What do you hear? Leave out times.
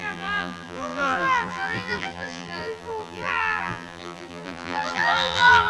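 Several high voices calling out on a football pitch, short overlapping shouts with no clear words.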